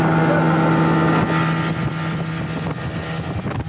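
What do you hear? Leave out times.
Outboard motor of an open wooden boat running at a steady cruising speed, a constant engine note over the rush of water.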